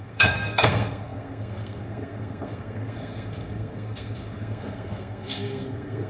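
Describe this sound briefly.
Flat metal kebab skewers clinking against each other and the metal rack as they are lifted and handled.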